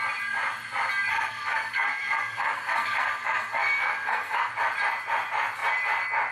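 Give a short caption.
Two brass model steam locomotives running double-headed, with a steady rhythmic steam chuffing and a low hum underneath.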